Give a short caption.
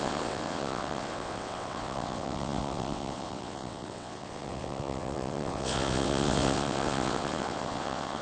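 Sea waves breaking on a sand-and-pebble shore.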